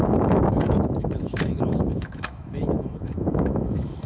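A golden eagle rummaging with its beak among items in a car boot: a few sharp clicks and knocks, clearest about one and a half seconds in and again near the middle, over a steady low rumble.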